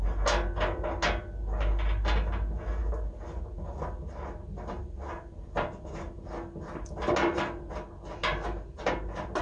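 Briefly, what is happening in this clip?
Irregular small metal clicks and clinks, some ringing briefly, as a washer and nut are fitted by hand onto a bolt in the slot of a Morso mitre guillotine's frame.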